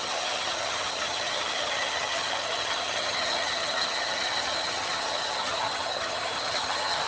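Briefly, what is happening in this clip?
Portable bandsaw cutting square steel tubing.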